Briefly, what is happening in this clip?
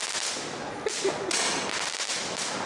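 Fireworks and firecrackers going off: sharp cracks and pops, some single and some in quick rattling strings of several, at irregular intervals.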